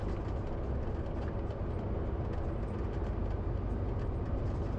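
Steady low drone of a heavy goods vehicle's diesel engine and tyre noise, heard from inside the cab while the truck runs along a motorway.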